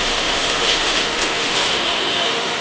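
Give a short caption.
Ground beef sizzling in a frying pan as it is broken up and stirred, a steady hiss with a few small crackles.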